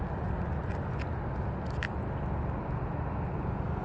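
Steady low rumbling background noise with no distinct source, with a few faint clicks, the clearest about two seconds in.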